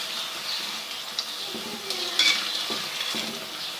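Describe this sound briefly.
Bhallas (lentil fritters) deep-frying in hot oil, a steady soft sizzle, with a few short clicks of a utensil against the pan as they are turned.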